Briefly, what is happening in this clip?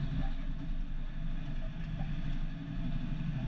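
Cummins NH-180 turbocharged inline-six diesel of an International F-210D dump truck running steadily under way, heard from inside the cab.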